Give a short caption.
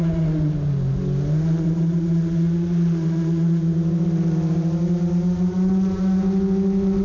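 Drone's electric motors and propellers humming loudly, heard from the camera on board.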